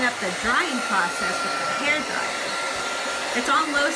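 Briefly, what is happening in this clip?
Hand-held hair dryer blowing steadily on its cool setting, with a thin steady whine over the rush of air.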